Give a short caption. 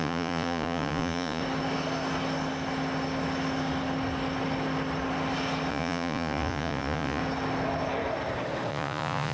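A ground power cart's engine running, a steady hum with fixed tones.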